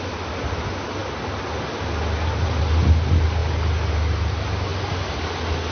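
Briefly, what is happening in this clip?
Waterfall cascading over rock steps, a steady rush of water.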